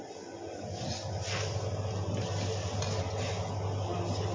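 Chopped garlic sizzling in hot oil in a wok, with a ladle stirring and lifting the oil, over a steady low hum.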